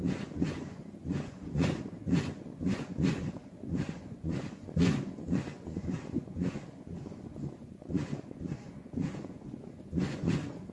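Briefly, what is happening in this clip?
Bass drum played very softly with a felt beater (feathering) in a jazz swing pattern, under a steady run of light stick strokes on a ride cymbal.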